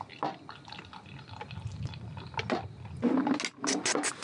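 Beer poured from a tall can into a glass, gurgling and splashing as the glass fills; the pouring gets louder and busier about three seconds in.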